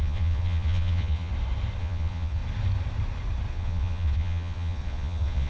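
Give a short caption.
Wind buffeting an action camera's microphone, with the low rumble of the moving vehicle's engine and tyres, heard from the open back of a small truck on the road.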